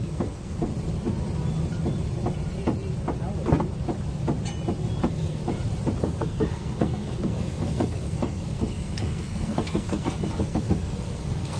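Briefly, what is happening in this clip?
Knife blade clicking and scraping against a flat steel griddle while a pizza base is cut into wedges: a run of short, irregular clicks over a steady low rumble and hiss.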